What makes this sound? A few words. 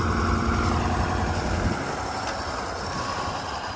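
vehicle engine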